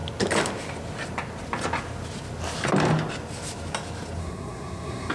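Clicks and knocks of plastic and rubber being handled as the engine's air intake tube is pulled loose and lifted out, with one louder knock about two and a half seconds in.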